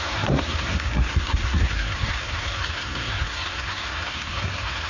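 A wide pan of buttered pizzoccheri with potatoes and cabbage sizzling steadily on the heat, with a run of soft low knocks in the first couple of seconds as cubes of fontina are dropped in.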